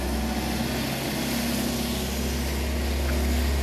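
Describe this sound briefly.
A motor vehicle engine running close by: a steady low hum with a few pitched tones that shift now and then, over a constant hiss.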